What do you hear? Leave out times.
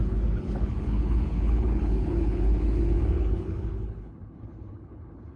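Pontoon boat's outboard motor running with a steady low rumble.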